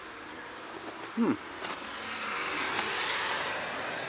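A road vehicle passing by: a rush of tyre and engine noise that swells through the second half and eases off near the end.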